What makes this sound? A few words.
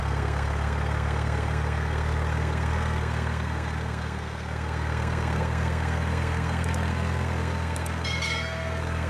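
truck engine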